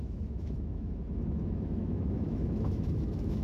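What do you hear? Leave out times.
Cabin noise of an Airbus A320 landing: a steady rush of air and engine hum on final approach.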